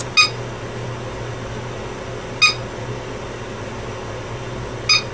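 FMA PowerLab 8 battery charger beeping three times: short, high beeps about two and a half seconds apart as it starts the charge and detects the cells. A faint click comes just before the first beep.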